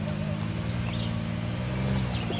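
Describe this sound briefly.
Side-by-side UTV engine running at low, steady revs as it crawls over rock ledges.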